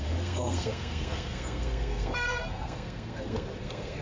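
A short vehicle horn beep about two and a half seconds in, over a low rumble of vehicles.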